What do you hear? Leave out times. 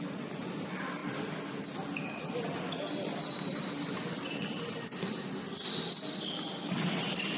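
Basketball shoes squeaking on a gym court: many short, high squeaks over steady gym background noise.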